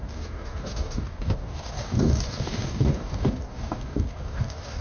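Dull thumps and knocks as tent parts are shifted about in a shipping crate: about five in two seconds, starting about two seconds in, the first the loudest.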